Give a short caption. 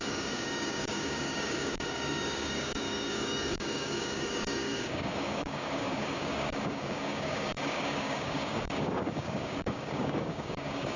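Steady, loud drone of the KC-130J Hercules's four turboprop engines heard inside its cargo hold, with several held steady tones.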